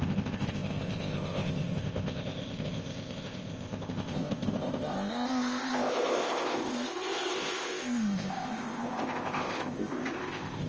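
Front-wheel-drive Honda Civic drag car's turbocharged four-cylinder idling with a steady low note, then, about four seconds in, revving up and down several times during a burnout as the front tyres spin.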